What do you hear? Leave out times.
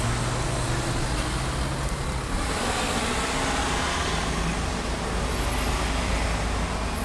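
Steady street traffic noise, a low rumble of passing cars.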